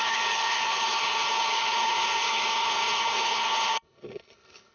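Handheld hot-air blower running steadily at its higher speed, a motor whine over the rush of air, then switched off about three and a half seconds in, cutting out suddenly.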